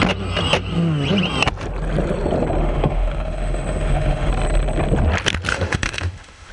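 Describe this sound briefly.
Quadcopter drone's motors humming.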